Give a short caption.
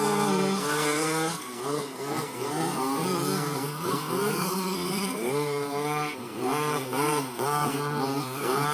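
Small two-stroke engines of several 1/5-scale gas-powered RC trucks (HPI Baja 5SC, MCD) revving up and down as they race and jump, with a steadier lower engine drone underneath.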